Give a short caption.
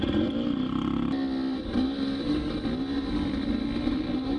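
Dirt bike engine heard from on board, revving up and down as the rider works the throttle through muddy turns.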